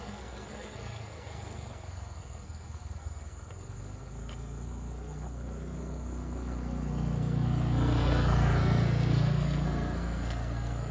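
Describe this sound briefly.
A motor scooter comes up and passes close by.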